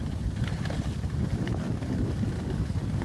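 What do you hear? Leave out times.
Wind buffeting the microphone during a ski run, a steady low rumble with skis running over the snow and a few faint clicks.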